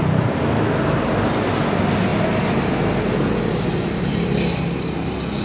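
Steady road traffic noise: vehicle engines running and passing by, with no single event standing out.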